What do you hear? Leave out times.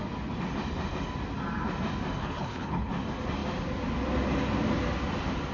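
Electric train running, a steady rumble with wheel-on-rail clatter, heard from inside a passenger car.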